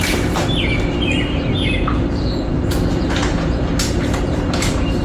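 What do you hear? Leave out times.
Scattered clicks and light knocks of packaging and containers handled on a kitchen counter, over a steady electrical hum.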